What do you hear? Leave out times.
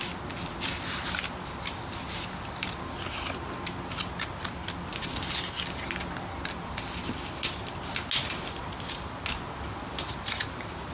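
Die-cut cardstock ephemera pieces being handled and shuffled on a wooden tabletop: light paper rustles with scattered small clicks and taps.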